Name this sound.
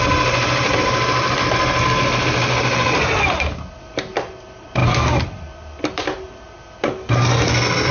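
paper shredder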